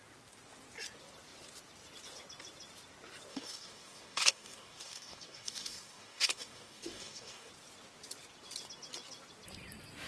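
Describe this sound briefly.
A small hand trowel tapping and scraping on wet mud.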